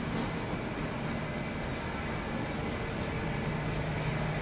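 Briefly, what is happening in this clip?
Passenger train coaches rolling past on the rails with a steady roar of wheels on track.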